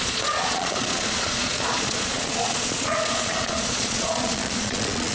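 Hot stir-fried vegetables sizzling as they are pushed out of a metal wok into an aluminium bowl, with scattered clicks and scrapes of the spatula against the metal.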